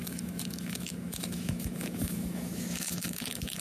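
Handling of trading cards and their foil booster-pack wrapper close to the microphone: a few sharp clicks about one and a half seconds in, then a quick burst of crinkly rustling about three seconds in.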